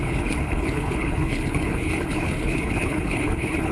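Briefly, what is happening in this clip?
Steady wind rush and road rumble on a handlebar-mounted camera's microphone while a road bike rides along asphalt at speed.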